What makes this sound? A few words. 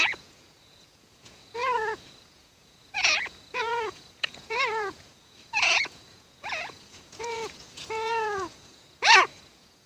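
francolin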